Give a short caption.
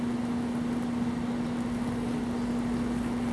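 Stunt airbag's inflation blower running with a steady hum.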